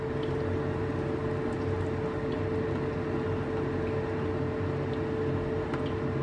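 Kitchen exhaust fan running with a steady hum and a constant tone over spring rolls frying in a pan, with a few faint clicks as tongs turn the rolls.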